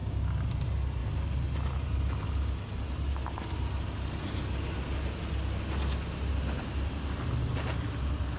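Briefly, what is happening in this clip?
Off-road vehicle crawling slowly along a rocky gravel shelf road: a steady low rumble of engine and drivetrain, with scattered crunches and pops from the tyres rolling over loose stones.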